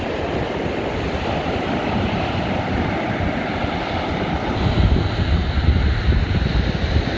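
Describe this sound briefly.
Atlantic surf breaking and washing up a sandy beach in a steady rush.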